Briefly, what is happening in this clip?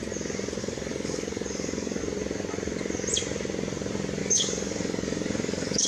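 Outdoor ambience: a steady low hum, like distant engine traffic, that slowly grows louder.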